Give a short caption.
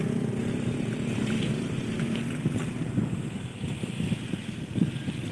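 Passenger train running away down the track.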